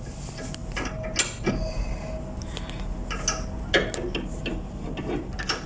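A small steel spanner clinking and ticking against a nut and the cast-iron frame of a treadle sewing machine stand as it is fitted on, in light, irregular metallic clicks.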